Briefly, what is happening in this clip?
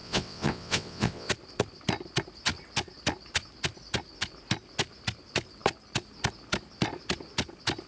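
Wooden pestle pounding in a wooden mortar, crushing sugar and chilies into a paste.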